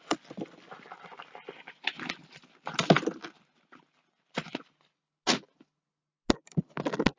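Irregular knocks, clicks and scuffing rustles close to the microphone, with short pauses between them.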